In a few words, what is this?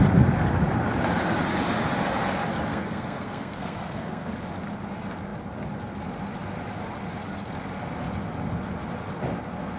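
car engine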